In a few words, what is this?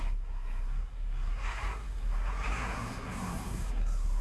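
truck engine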